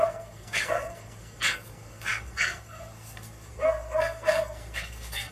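A small dog yapping in short bursts, a few at the start and a quick run of them from about three and a half seconds in, with sharp breathy bursts in between.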